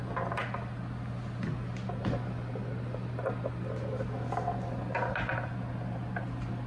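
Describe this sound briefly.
A steel ball rolling down a wooden roller-coaster track, clicking and knocking against the wooden stick rails as it zig-zags down the plywood slopes.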